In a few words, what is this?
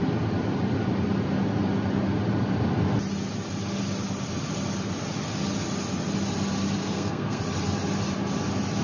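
spray gun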